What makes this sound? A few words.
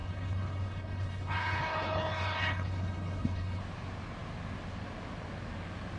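train horn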